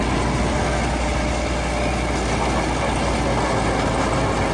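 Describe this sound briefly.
Heavy earthmoving machine's diesel engine running steadily.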